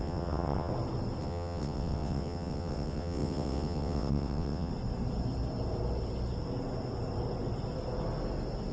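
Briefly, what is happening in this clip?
Honey bees from a freshly hived swarm buzzing steadily around the hive box, some of them agitated after a few were squished.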